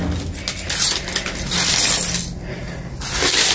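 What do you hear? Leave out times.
Rummaging inside a steel dumpster: scraping and crunching of debris on the metal floor, with glassy clinks and breaking-glass sounds.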